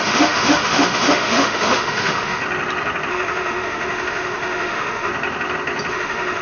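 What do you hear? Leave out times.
Milling machine running with a steady hum and a faint high whine.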